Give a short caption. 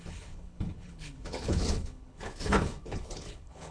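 Wooden board being handled, slid out of a wall opening and turned around.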